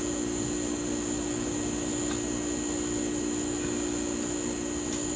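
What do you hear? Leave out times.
A steady electrical hum with a high whine above it, unchanging throughout, and a few very faint ticks.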